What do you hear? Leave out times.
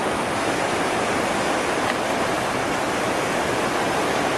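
Rain-swollen rapids rushing and churning at close range: a loud, steady noise of turbulent water.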